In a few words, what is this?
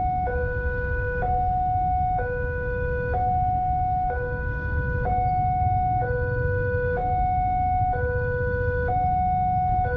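crossing siren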